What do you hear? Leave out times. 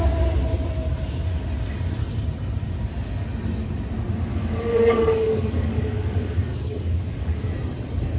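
Norfolk Southern diesel freight locomotive sounding its air horn in a horn show.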